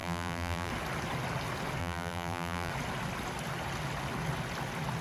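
Stream water pouring over a small wooden weir, a steady rushing splash.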